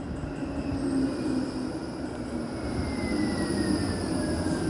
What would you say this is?
Sound effects > Vehicles
Sound of a tram moving. Tram engine humming. This sample was recorded in Tampere, Finland during early winter (wet roads). Device used for recording was iPhone SE 2020. Sample might contain wind or other distant background noise. This recording was done for an audio processing assignment.
Tampere, tram, vehicle